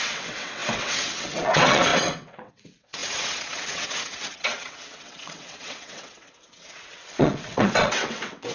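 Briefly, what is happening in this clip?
Cardboard box and polystyrene foam packing being handled and pulled apart: irregular scraping, rustling and knocks in bursts.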